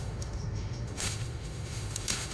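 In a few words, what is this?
clicks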